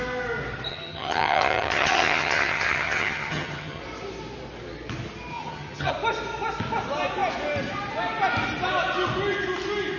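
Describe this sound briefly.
A basketball being dribbled and bouncing on a gym court during a game, with repeated sharp bounces, amid the voices of players and spectators.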